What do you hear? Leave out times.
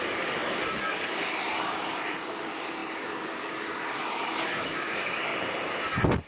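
A powerful professional hand-held hair dryer, a 3500 turbo model, blowing steadily at full power while a section of hair is brushed straight.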